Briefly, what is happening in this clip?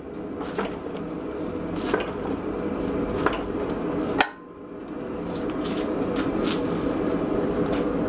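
Hydraulic forging press running with a steady mechanical drone while its ram squeezes a hot steel block.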